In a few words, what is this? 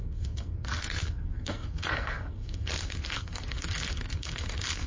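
plastic bag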